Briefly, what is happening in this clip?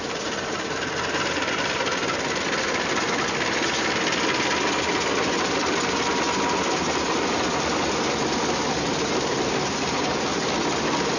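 CC 201 diesel-electric locomotive engine running during slow shunting, growing steadily louder as the locomotive draws close.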